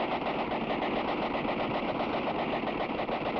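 Sustained automatic gunfire: a long, unbroken burst with a fast, even rhythm of shots, stopping just after the end.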